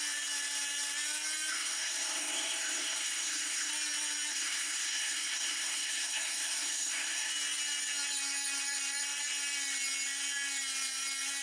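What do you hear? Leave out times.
Hand-held rotary tool with a small grinding stone grinding a steel knife blade: a steady motor whine whose pitch wavers slightly as the stone is worked against the metal, over a grinding hiss.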